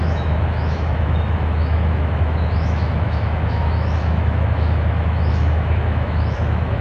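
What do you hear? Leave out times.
Forest ambience: many short, high, rising bird chirps scattered throughout over a steady low hum.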